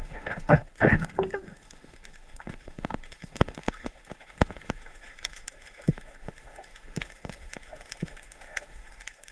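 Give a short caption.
Underwater sound picked up by a submerged camera.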